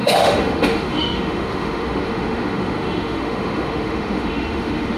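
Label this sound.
room noise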